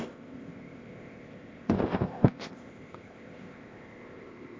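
Automatic car wash machinery running with a steady hum, heard from inside the car. About two seconds in, a quick cluster of sharp slaps and knocks from the wash's cloth strips and brushes hitting the car body.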